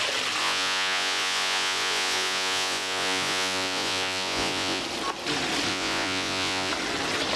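A whole fish deep-frying in a wok of hot oil: a loud, steady sizzle that starts suddenly as the fish goes into the oil.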